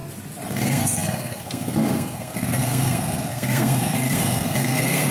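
Honda Revo's single-cylinder four-stroke motorcycle engine starting about half a second in and running, rising and falling, then settling into a steady run near the end: a test run after its valve clearances have been adjusted to cure a ticking noise.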